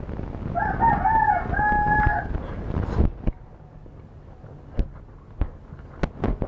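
A rooster crows once in the background over a steady rushing noise, which cuts off abruptly about three seconds in. After that come scattered sharp clicks and smacks of someone eating close to the microphone.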